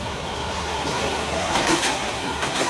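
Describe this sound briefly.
A large vehicle's engine idling steadily at a transit station.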